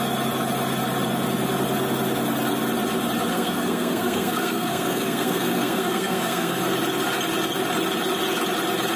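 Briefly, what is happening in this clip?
Homemade drill press with a belt-driven electric motor running without load, its 16 mm drill bit spinning free: a steady hum.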